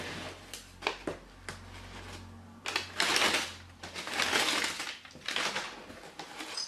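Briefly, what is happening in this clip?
A cardboard shipping box torn open by hand, with crumpled brown kraft packing paper rustled and pulled out: a run of irregular tearing, crackling and rustling bursts.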